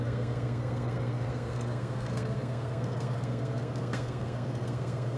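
1990 Friedrich Quietmaster 12,000 BTU wall air conditioner running on cool: the compressor gives a steady low hum under the even rush of the fan blowing air.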